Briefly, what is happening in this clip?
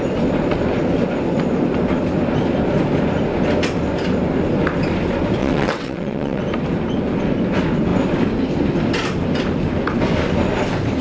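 Streetcar running along its rails, heard from inside the car: a steady rumble with scattered sharp clicks.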